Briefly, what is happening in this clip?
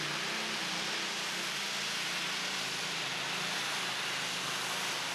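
Rolls-Royce Griffon Mk 58 V12 aircraft engine of a light-modified pulling tractor running hard under load during a pull. It is a loud, steady engine note with no break.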